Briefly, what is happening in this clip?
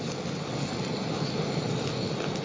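Meat sizzling in a pan over a gas burner.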